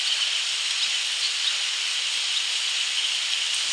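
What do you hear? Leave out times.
A steady high-pitched hiss.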